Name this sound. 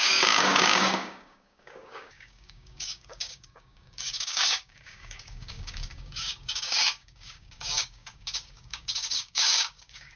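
impact driver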